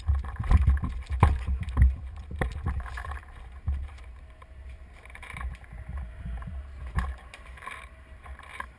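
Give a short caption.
Footsteps crunching over rubble and wooden planks, an irregular run of scrapes and knocks with a few sharper knocks, over a steady low rumble of handling noise on the body-worn camera's microphone.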